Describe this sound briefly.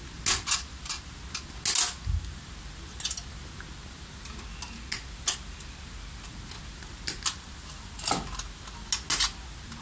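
Plastic model-kit parts being snipped off a black polystyrene sprue with side cutters.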